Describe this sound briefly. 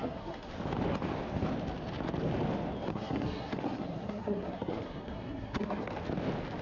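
Many fireworks and firecrackers going off at once: a dense, unbroken crackle of bangs and pops with no pauses.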